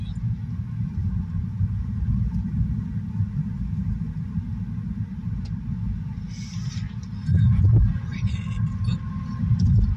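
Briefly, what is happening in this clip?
Road noise heard inside a moving car.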